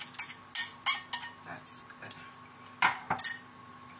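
Metal spoon clinking and scraping against a glass jar as a thick mix is scraped out into a plastic tub: a string of sharp clinks in the first second and a half, the loudest among them, and another quick cluster about three seconds in.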